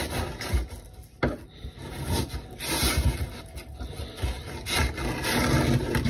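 Fillet knife scraping in uneven rasping strokes between a walleye fillet and its skin against the table as the skin is cut away, with a sharp knock about one and a half seconds in.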